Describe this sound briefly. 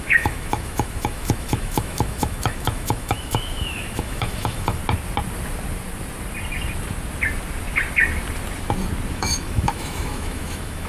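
Kitchen knife chopping garlic on a thick wooden chopping block.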